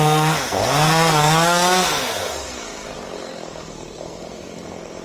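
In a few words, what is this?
chainsaw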